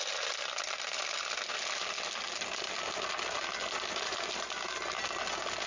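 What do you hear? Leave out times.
Dry dog-food kibble pouring into a dog bowl.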